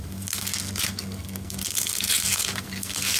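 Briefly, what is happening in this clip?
Hands squeezing a squishy stress ball and pulling apart pink crunchy slime: dense crackling and tearing over a steady low hum.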